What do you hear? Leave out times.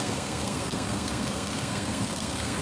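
Chunks of soy meat frying in oil in a frying pan, a steady sizzle with an occasional small pop.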